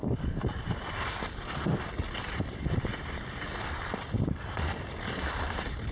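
Gear sliding down a groomed piste: a steady hiss of edges over packed snow, broken by irregular short scrapes, under a low rumble of wind on the microphone.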